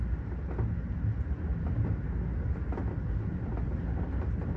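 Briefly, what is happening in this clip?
Keio Line electric commuter train running on rails, heard from inside the train: a steady low rumble of wheels on track with irregular clacks as the wheels cross rail joints and points.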